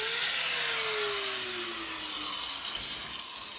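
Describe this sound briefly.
A small motor whirring with a hiss.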